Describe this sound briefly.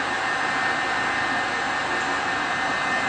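Electric heat gun blowing steadily, shrinking heat-shrink tubing over a crimped wire end.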